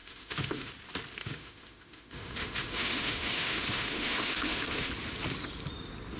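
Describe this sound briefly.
Hand saw cutting through dead wood in quick, even back-and-forth strokes, in separate bouts.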